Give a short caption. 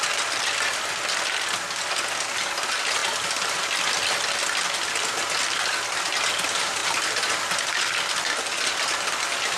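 Lego Great Ball Contraption modules running: a dense, continuous clatter of small plastic balls rolling, dropping and knocking through Lego Technic lifts and tracks, over the steady whir of the Lego motors and gears driving them.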